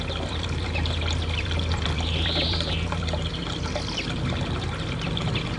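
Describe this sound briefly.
Water trickling steadily, with a few short high calls from small birds at a seed feeder scattered through it.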